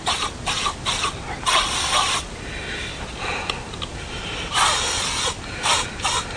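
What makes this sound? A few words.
spray bottle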